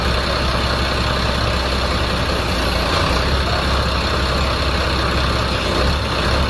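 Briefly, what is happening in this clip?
Heavy diesel engine of a wheel loader fitted with a tyre handler, idling steadily without change in pitch or level.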